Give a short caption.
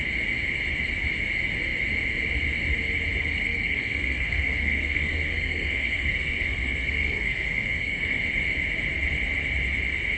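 Night chorus of crickets and other insects, a steady high-pitched trilling that does not let up.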